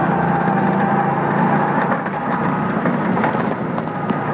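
Go-kart engine running at a steady speed, heard from aboard the kart as it drives the track, with a level hum that does not rise or fall.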